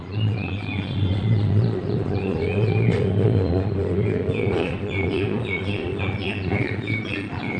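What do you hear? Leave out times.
Small birds chirping in the background.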